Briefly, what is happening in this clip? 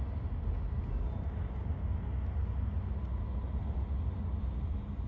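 Steady road and engine rumble inside a car's cabin at highway speed.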